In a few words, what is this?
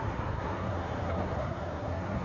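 ambient noise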